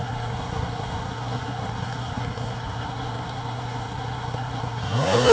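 Yamaha XSR900's 850 cc inline three-cylinder engine running at a steady note. About four and a half seconds in, the throttle is blipped, and the revs rise and fall back.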